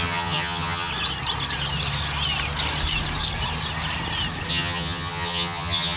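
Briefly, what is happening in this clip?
Many birds chirping in short, high calls throughout, over a faint steady low hum.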